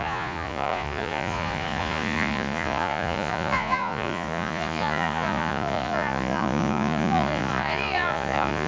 Taipei, Taiwan - Traditional markets
Walking in the Traditional markets, Rode NT4, Sony Hi-MD MZ-RH1
台北市 (Taipei City), 中華民國, 6 February 2012, 12:01